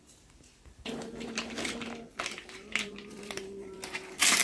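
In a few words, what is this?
baking paper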